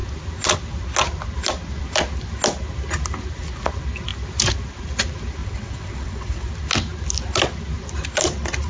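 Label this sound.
slime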